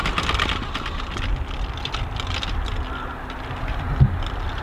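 Fat-tyre electric bike passing close on dry grass and sandy dirt, its tyres rolling, then fading as it rides away. Wind rumbles on the microphone throughout, with a short thump about three-quarters of the way through.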